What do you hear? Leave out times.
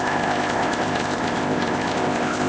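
Brake-rotor forge burning hard under forced air.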